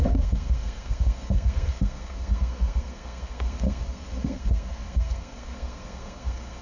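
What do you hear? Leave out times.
Handling noise.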